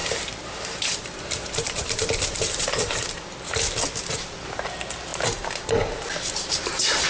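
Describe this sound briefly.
Kitchen knife scraping scales off a whole tautog (blackfish) on a wooden cutting board.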